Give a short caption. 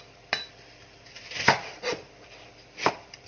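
Kitchen knife slicing through a peeled onion and striking the chopping board.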